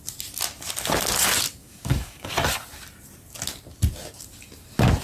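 Clear plastic bag crinkling and rustling softly as it is opened and handled by hand: a string of short crackles, with a longer rustle between about a half and one and a half seconds in.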